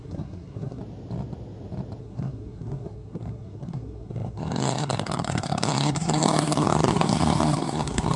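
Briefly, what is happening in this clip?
Traxxas Slash 2WD RC truck's electric motor and drivetrain whining as it is driven hard, the pitch rising and falling with the throttle. There are two loud runs with a quieter stretch between them.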